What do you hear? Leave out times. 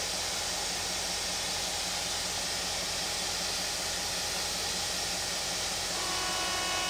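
A standing HG/S class steam locomotive hisses steadily.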